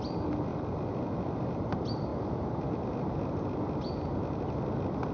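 Four short, high, thin bird call notes, each dipping quickly and then holding briefly, repeated about every two seconds over a steady low background hiss.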